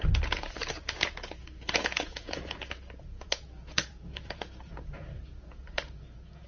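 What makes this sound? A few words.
plastic packaging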